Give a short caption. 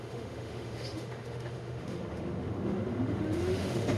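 City bus diesel engine heard from inside the bus as it pulls away from a stop.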